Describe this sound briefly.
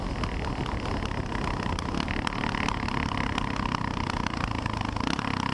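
CCM R30's 644 cc single-cylinder engine running under way, with wind rushing over the mounted camera.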